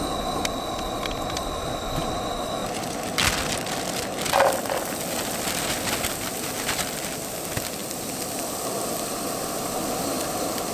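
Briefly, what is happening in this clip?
Diced onion and garlic sizzling in oil in a nonstick frying pan on a portable gas burner, with a steady hiss, while a wooden spatula scrapes and taps the pan in short scattered clicks.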